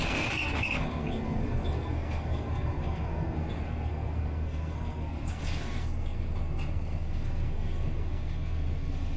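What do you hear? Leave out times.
Scania L94UA bus heard from inside while under way: a steady low engine drone with whines that rise in pitch as it pulls away and changes gear.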